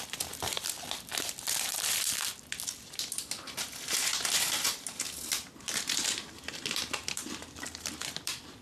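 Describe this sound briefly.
Plastic and foil snack wrappers crinkling as the packets are handled, picked up and set down.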